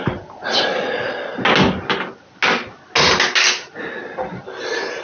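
Knocks and scraping of an electric water heater tank being handled against the wall while it is lifted onto its mounting, with a few loud bumps between about one and a half and three and a half seconds in.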